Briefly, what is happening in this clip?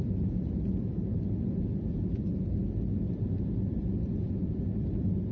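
Cabin noise of an Airbus narrowbody airliner on the ground: a steady, loud low rumble of the jet engines and airframe heard inside the cabin, holding level without spooling up.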